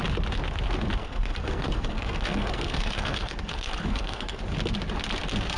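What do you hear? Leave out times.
Rain pattering steadily over a heavy low rumble.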